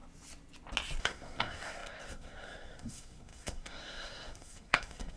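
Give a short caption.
Pokémon trading cards sliding and flicking against one another as a hand pages through a booster pack: soft rustling with a few short clicks.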